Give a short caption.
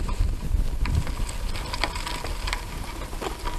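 Mountain bike ride on dirt and gravel trail: a steady low rumble of tyre and wind noise, with knocks and rattles from the bike going over bumps.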